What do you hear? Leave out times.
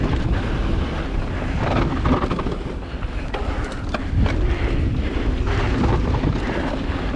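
Mountain bike descending a bike-park trail: wind buffeting the camera microphone over the rumble of tyres on dirt, with frequent rattles and knocks from the bike over bumps.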